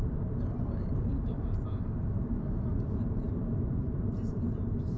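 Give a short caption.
Steady rumble of road and engine noise heard inside the cabin of a moving car.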